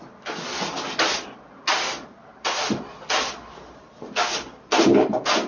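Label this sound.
broom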